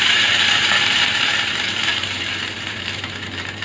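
Hot tempering oil with popped mustard seeds sizzling as it hits the tomato chutney, the hiss slowly dying down, with a light click or two of a spoon.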